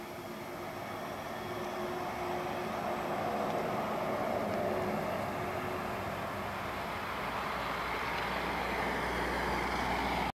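VDL Citea SLE-129 Electric battery bus driving past at close range: tyre and road noise with a faint steady hum, loudest about four and a half seconds in as it goes by. The noise swells again with a low rumble near the end.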